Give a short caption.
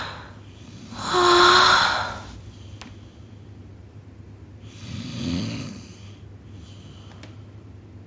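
A person gasping with a voiced moan.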